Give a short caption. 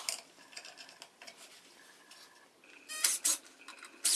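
Hand-tool work on a small wooden jig: a wooden block handled on the bench and screws driven into it with a hand screwdriver, giving a string of irregular clicks, knocks and scraping strokes.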